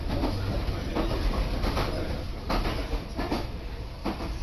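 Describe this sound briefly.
Inside the cabin of a Kintetsu Gose Line train running between stations: a steady rumble, with the wheels clicking over rail joints throughout.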